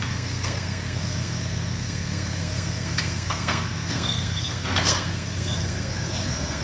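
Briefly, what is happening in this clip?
Steady low hum of a firing ceramic kiln at about 1250 °C, with several short metal scrapes and knocks as its heavy vertical-lift door is worked open and shut.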